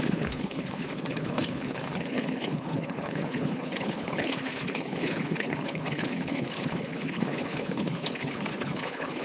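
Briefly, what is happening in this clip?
Intense ACV mountain bike rolling fast down a loose dirt trail: tyres crunching over gravel and dirt, with a steady rattle and frequent clicks and clacks from the bike's frame and drivetrain as it bounces over the bumps.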